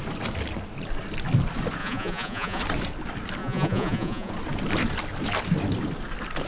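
Wind buffeting the microphone over water lapping against a small boat's hull, with scattered short knocks and splashes.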